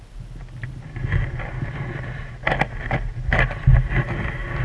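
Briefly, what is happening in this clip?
Muffled water movement and handling noise picked up by a GoPro sealed in its waterproof housing, held underwater on a pole in a shallow stream.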